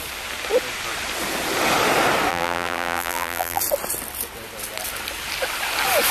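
Small waves washing onto a shingle beach, a faint hiss that swells about one and a half seconds in, with a few short, faint pitched calls over it.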